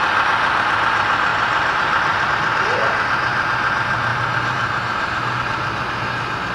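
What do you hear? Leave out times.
Sound-decoder diesel engine sound of an HO-scale BNSF ES44AC model locomotive, played through its small onboard speaker. The engine sound runs steadily and fades slowly as the locomotive pulls past and away.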